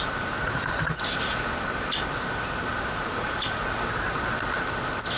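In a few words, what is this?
woodpecker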